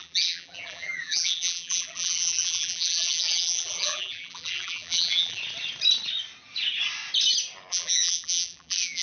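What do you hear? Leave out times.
Black-capped lory screeching: loud, harsh, high-pitched calls in quick runs with short pauses between them.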